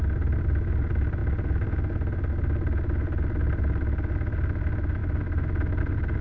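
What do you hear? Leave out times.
Robinson R22 helicopter heard from inside the cockpit in flight on approach: steady engine and rotor noise with a fast, even low throb from the two-bladed main rotor.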